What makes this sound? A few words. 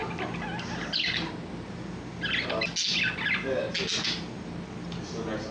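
budgerigar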